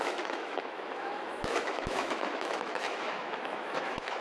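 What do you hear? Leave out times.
Fireworks display: sharp bangs go off irregularly, a couple of dozen in all, over a steady background din.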